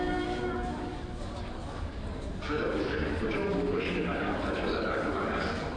Metro Służew, Warsaw, Poland - (97) Metro ride from Służew to Wilanowska station
Binaural recording of short metro ride in Warsaw.
Recorded with Soundman OKM + Sony D100
Sound posted by Katarzyna Trzeciak